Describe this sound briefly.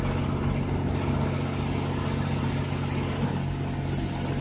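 A loud motor running steadily at idle with a lawnmower-like sound.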